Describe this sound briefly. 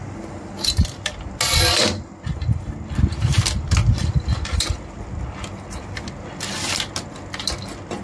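Hand weaving with PE plastic rattan: irregular clicks, rustles and scrapes as the strands are pulled through and pressed into place.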